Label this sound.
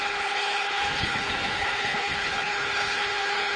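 power tool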